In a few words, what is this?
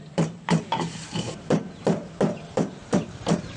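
mortar and pestle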